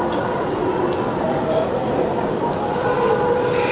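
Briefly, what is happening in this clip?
Crickets chirping.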